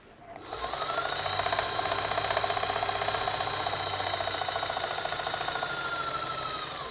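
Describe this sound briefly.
Electric sewing machine stitching fast and steadily through sequined fabric.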